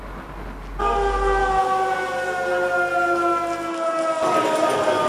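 The S.M.I. factory's air-raid siren sounding, a chord of several tones that starts abruptly about half a second in and slides slowly down in pitch.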